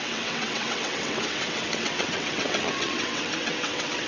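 A blade cutting through fiberglass cloth, giving rapid repeated ticks as it parts the glass strands. A motor vehicle engine runs in the background.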